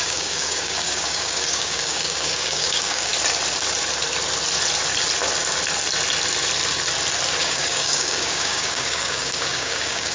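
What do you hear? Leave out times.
Balls of grated potato deep-frying in hot oil.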